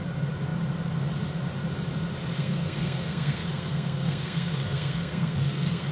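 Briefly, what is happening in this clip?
Bacon sizzling faintly in hot olive oil with frying onion and garlic in a pot, over a steady low hum.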